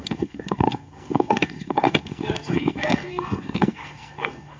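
A pet dog at play, making a quick run of clicks and knocks with short voice-like sounds in the middle.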